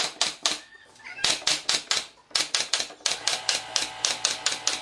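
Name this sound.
nail gun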